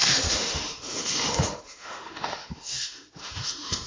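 Clothing and gear rustling and scraping against the rock of a narrow fissure as a caver squeezes through, with a few soft knocks.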